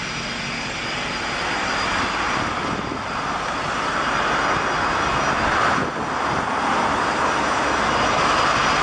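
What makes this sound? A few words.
jet engine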